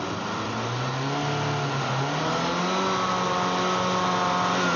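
Lada's four-cylinder gasoline engine, fuelled through a Toyota 2C-T diesel high-pressure injection pump, revving up as more fuel is given. It climbs over about two seconds, holds at high revs of about six thousand rpm, and eases slightly near the end.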